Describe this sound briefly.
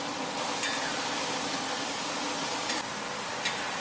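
Battered mushroom pieces deep-frying in a wok of hot oil: a steady sizzle and bubbling, with a metal spatula stirring and now and then clicking against the wok.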